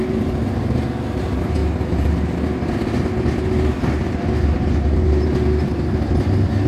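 Ship-lock gate machinery running: a steady low mechanical rumble with a constant hum.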